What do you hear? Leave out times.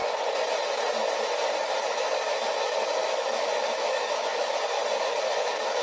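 Spirit box sweeping through radio frequencies, giving a steady hiss of static.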